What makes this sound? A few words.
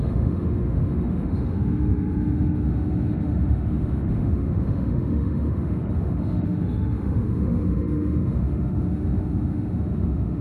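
subway station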